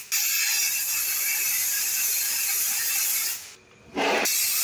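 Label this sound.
spray can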